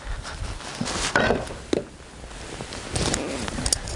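Footsteps on wet ground, with a few scattered knocks of wood and metal.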